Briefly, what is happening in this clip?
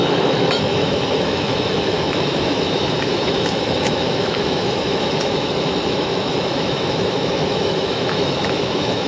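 Spam frying in a small skillet on a camp stove, with a steady sizzle.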